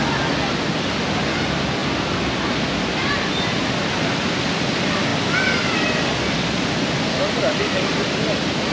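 Steady rushing outdoor ambience of a city park, with faint distant voices of people now and then.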